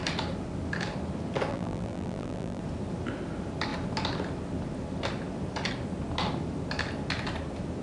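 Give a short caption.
Keystrokes on a computer keyboard: about a dozen separate key presses at an unhurried, uneven pace.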